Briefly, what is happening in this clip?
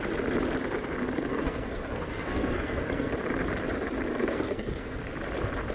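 Electric mountain bike riding fast over a rough, stony track: a steady rush of tyre noise and wind buffeting the microphone, with continual rattling and clicking from the bike over the stones.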